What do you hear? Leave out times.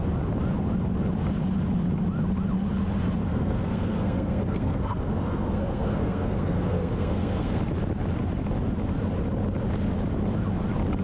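Emergency siren heard over steady motorcycle engine and wind noise.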